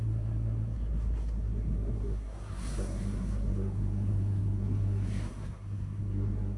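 A vehicle engine running steadily while on the move, a constant low hum, with road and wind noise. Two brief whooshes of noise come about two and a half and five and a half seconds in.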